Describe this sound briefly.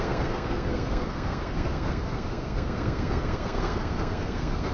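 Loud, steady wind rush and buffeting on the microphone of a motorcycle at motorway speed. It comes from strong crosswind and turbulence around the rider's helmet behind the F800GT's short screen, and it drowns out the engine.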